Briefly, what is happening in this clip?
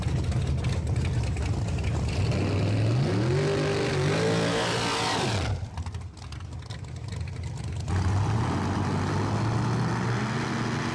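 Drag-racing cars at full throttle, one of them a nitrous big-block Chevy V8 Monte Carlo. The engine note climbs in pitch, drops at each gear change and climbs again, over several runs in a row.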